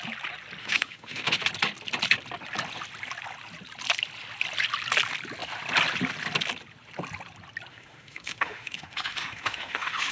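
Sea water lapping and splashing against a small canoe's hull, with irregular small knocks and splashes, going quieter for a moment about six and a half seconds in.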